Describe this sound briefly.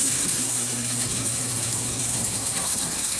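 Hartridge diesel injection pump test bench running with an injection pump on test and delivering fuel: a steady machine hum under a constant high hiss.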